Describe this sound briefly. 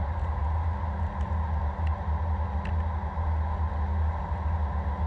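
Steady cabin noise of an Airbus A319 in flight, heard at a window seat over the wing: a continuous deep drone of the engines and airflow.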